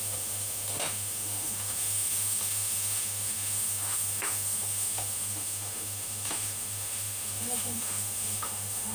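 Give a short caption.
Mixed vegetables sizzling in a nonstick frying pan as they are stir-fried with a spatula, which knocks against the pan now and then.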